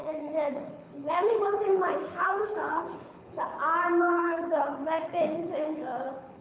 Beacon House Society Rd, Beacon House Society, Lahore, Punjab, Pakistan - my view
19 July 2018, ~08:00